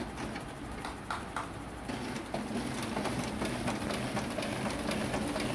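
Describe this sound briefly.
Canon imageRUNNER Advance 6255 copier's automatic document feeder pulling a stack of originals through the scanner: a fast run of clicking and whirring as sheet after sheet goes through.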